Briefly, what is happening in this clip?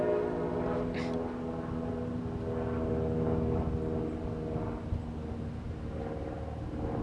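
Amtrak train's diesel locomotive running with a steady hum.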